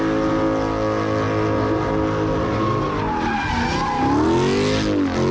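A Dodge Charger doing donuts, its engine held at high revs while the rear tyres spin and screech on the pavement. About three seconds in, the revs start dipping and climbing again, several times over.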